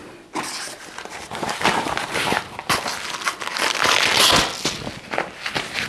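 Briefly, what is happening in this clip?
Fabric upper-arm blood pressure cuff being wrapped around the arm and fastened: irregular rustling and crinkling of cloth.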